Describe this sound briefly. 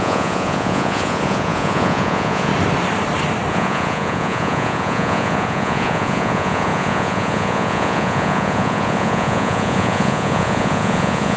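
Boeing 737-300's two CFM56-3 turbofan engines running as the jet taxis and turns.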